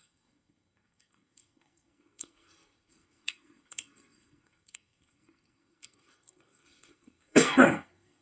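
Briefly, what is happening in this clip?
A man chewing food with faint, scattered mouth clicks.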